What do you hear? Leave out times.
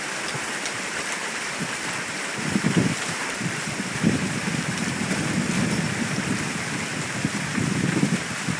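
Hail falling steadily.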